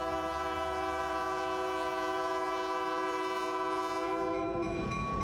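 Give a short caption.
Diesel locomotive horn sounding the grade-crossing signal of two long blasts, one short and one long, from a BNSF GP39M leading a tank-car freight. Before the horn the locomotives' diesel engines rumble past, and after it the tank cars' wheels clatter on the rails.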